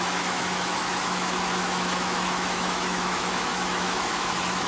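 Multi-head automatic sewing machine running, its row of sewing heads stitching a clamped fabric panel: a steady mechanical whir with a steady low hum underneath.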